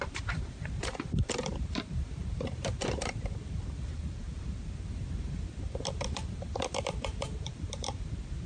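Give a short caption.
Rustling and crunching in cut, dry bamboo grass, as from footsteps and handling, with scattered sharp clicks and crackles.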